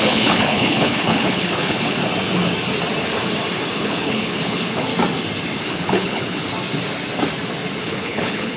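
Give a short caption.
Steam train departing: a steady hiss of steam that slowly fades as the locomotive draws away.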